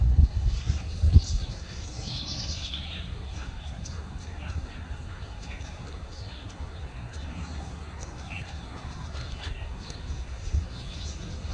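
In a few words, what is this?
bird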